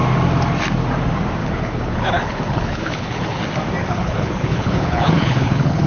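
Outdoor ambience of a small crowd: indistinct voices over a steady low engine hum and traffic noise.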